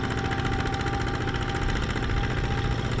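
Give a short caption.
Kubota two-wheel hand tractor's single-cylinder diesel engine running under load as it drags a loaded trailer through mud, its pitch rising and falling now and then.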